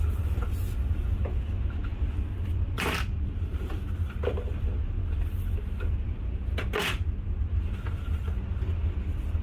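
Loose faux wood vinyl blind slats being handled and set aside, with two sharp clacks about four seconds apart over a steady low hum.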